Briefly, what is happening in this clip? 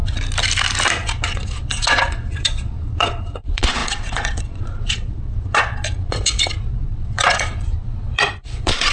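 Dry wooden slats being snapped into kindling.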